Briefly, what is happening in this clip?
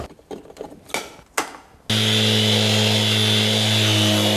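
A few clicks and knocks as the extraction hose is fitted to a Bosch random orbital sander.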